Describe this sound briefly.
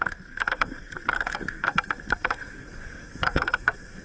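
Mountain bike rolling fast down a dirt trail, its frame and parts rattling and knocking over bumps, with tyre and wind noise on the bar-mounted camera and a steady high buzz underneath.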